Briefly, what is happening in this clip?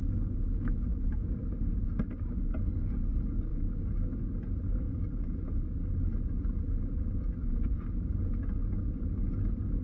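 Steady low rumble of wind buffeting a GoPro camera on a moving bicycle, mixed with road noise.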